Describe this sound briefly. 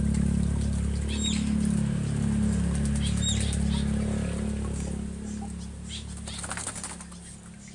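Black-winged stilts and a magpie-robin bathing in a shallow pond, splashing and flapping their wings in several quick bursts, with short high chirps in between.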